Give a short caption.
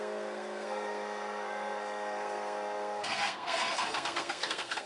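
A 1967 Ford Mustang Shelby GT500 'Eleanor' with the ignition on: a steady electric hum.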